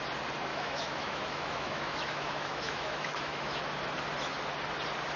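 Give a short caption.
Outdoor ambience: a steady faint hiss and low hum.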